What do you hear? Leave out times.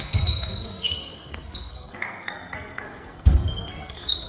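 Table tennis rally: the plastic ball clicking off the bats and the table again and again, with rubber-soled shoes squeaking and feet thudding on the gym floor, in an echoing sports hall.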